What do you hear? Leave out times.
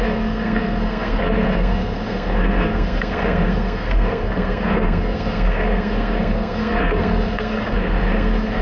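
Motorboat running across choppy water: a steady engine drone.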